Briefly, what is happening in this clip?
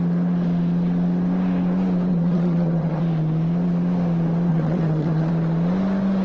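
Yamaha GP1800R SVHO jet ski's supercharged four-stroke engine running steadily at speed, its drone dipping slightly in pitch several times, over the rush of water spray and wind.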